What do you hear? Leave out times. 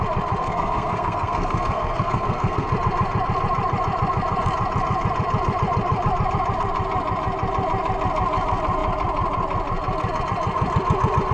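Small engine of a motorized outrigger boat running steadily while under way, a fast, even pulse that holds the same speed throughout.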